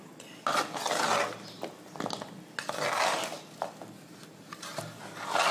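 Spoon and spatula scraping and clinking against a metal pan while tossing syrup-coated shakar paray cubes, in three bouts of scraping with a sharp clink about two-thirds of a second in.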